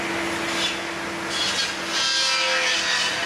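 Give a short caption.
Hi-rail tree trimming machine running with a steady engine hum that fades in, and short crackling bursts as its boom cuts through branches.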